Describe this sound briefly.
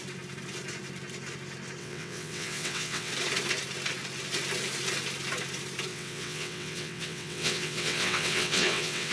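AGR Leopar 10 mulcher-shredder, driven by a tractor's engine, shredding pruned orchard branches: the engine runs steadily under load beneath a continuous crackling and crunching of wood. The crunching swells into several louder surges as thicker branches go in.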